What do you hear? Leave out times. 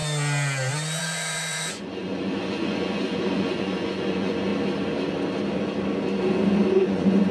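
Small electric drill spindle whining steadily as it cross-drills a hole through a steel shaft held in a lathe chuck, its pitch stepping down and up a few times under load.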